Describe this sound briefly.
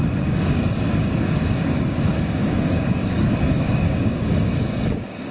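Jet Provost T5's Viper turbojet running at low, taxiing power: a steady loud rush with a high turbine whine that drifts gently in pitch.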